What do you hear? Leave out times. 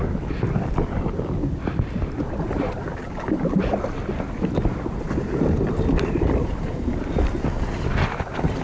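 Wind buffeting the microphone over a kayak being paddled on the water, with irregular splashes and sharp knocks from the paddle.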